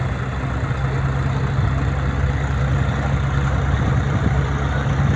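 John Deere 5045 D tractor's three-cylinder diesel engine running steadily under load as it pulls a laser land leveler through tilled soil.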